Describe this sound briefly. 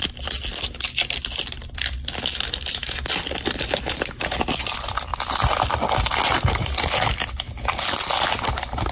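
Cellophane wrapper of a Panini Prizm basketball cello pack being torn open and crinkled by hand.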